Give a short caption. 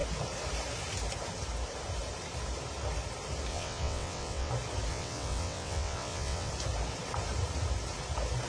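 River water rushing steadily over a small waterfall, with a deep rumble underneath and bodies moving in the shallows.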